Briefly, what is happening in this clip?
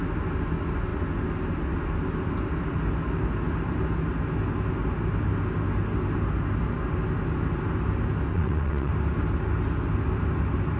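Moving passenger train heard from inside the carriage: a steady low rumble and rolling noise.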